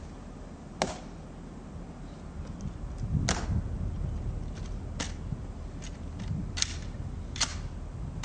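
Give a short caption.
Sharp, irregular clicks of the Tomb sentinels' metal-tapped heels striking the stone plaza as they march, over a steady low rumble.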